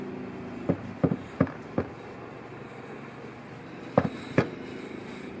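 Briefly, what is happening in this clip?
Sharp knocks from a pad head on a long extension pole bumping against a rendered wall and eaves.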